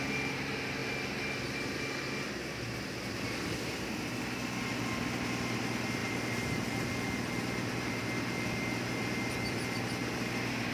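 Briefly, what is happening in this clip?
Farmtrac 60 tractor's diesel engine running at high revs as it drives along a road, with a thin steady high whine above the engine note.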